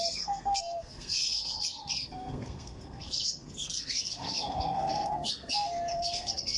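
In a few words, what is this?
dove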